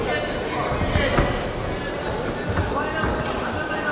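Dull thuds of boxers' feet stepping and shuffling on the ring canvas during a bout, with a sharper knock about one and a half seconds in, under shouting voices from ringside.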